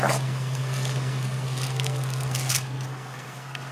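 Steady low hum of an idling car engine, with a few light clicks and rustles of the camera being handled.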